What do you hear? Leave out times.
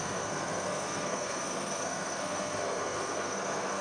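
Hafco HM 54GV milling machine running.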